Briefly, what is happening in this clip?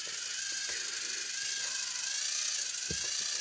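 Battery-powered Thomas & Friends toy train motors whirring with a gear rattle as two engines push nose to nose against each other on plastic track, their whine wavering up and down under the strain.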